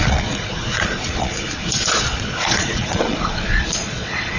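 Computer keyboard being typed on: faint, irregular keystrokes, a dozen or so separate taps.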